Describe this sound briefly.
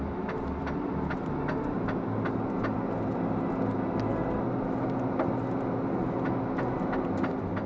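Fortschritt E 516 B combine harvester running steadily, its machinery turning.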